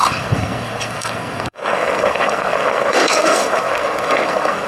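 Ash gourd pieces simmering in a steel pot, a steady bubbling, with sharp clinks of a steel ladle against the pot at the start and again about three seconds in.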